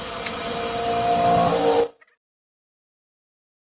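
A faint, steady hum under light hiss, with one small click about half a second in. It cuts off abruptly about two seconds in to dead silence.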